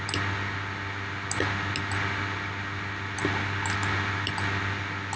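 Computer mouse clicking: about eight short, sharp clicks at irregular intervals, several in quick pairs, over a faint steady low hum.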